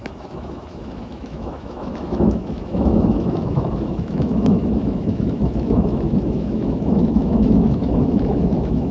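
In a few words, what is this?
rumble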